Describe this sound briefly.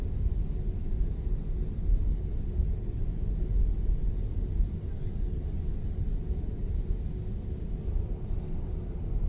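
Steady low rumble inside an airliner cabin while the plane is being de-iced on the ground.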